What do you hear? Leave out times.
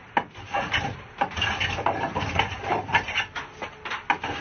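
Hand plane shaving the edge of a rough wooden beam in runs of short, quick scraping strokes.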